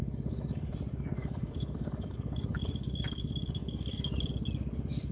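Insects droning steadily at a high pitch, with a second shriller chirping layer joining partway through. A fast, even low pulsing runs underneath, and there are a few faint clicks.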